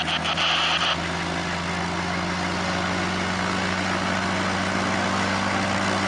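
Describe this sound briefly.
Gyroplane's engine and pusher propeller running steadily.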